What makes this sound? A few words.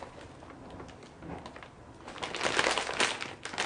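packaging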